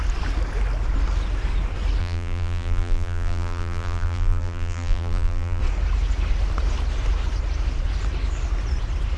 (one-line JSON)
{"title": "Novigrad, Croatia - meanwhile small town by the sea is still breathing air of dreams", "date": "2013-07-18 04:54:00", "description": "ride and walk at dawn, streets sonic scape with seagulls and air conditioners, pine trees and sea side sounds at the time, when light is purple blue, thousands of birds overnighting on old pine trees", "latitude": "45.32", "longitude": "13.56", "altitude": "5", "timezone": "Europe/Zagreb"}